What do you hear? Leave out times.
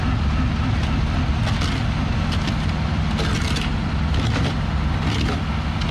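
Concrete mixer truck's diesel engine running steadily with a constant low hum while wet concrete comes down the chute, with repeated short scrapes of hand tools working the concrete.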